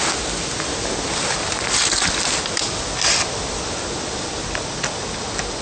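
RIA Carina 12-gauge shotgun being handled and loaded: a cluster of short clicks and rustles about two seconds in, then a sharper click and a brief rustle.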